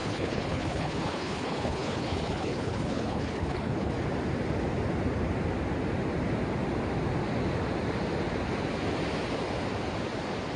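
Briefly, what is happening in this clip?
Ocean surf breaking and washing up the sand right at the microphone, a steady rushing that swells and eases gently.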